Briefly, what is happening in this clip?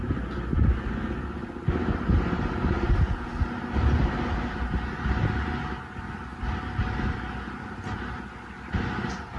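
Electric desk fan running.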